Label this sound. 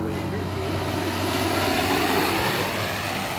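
drone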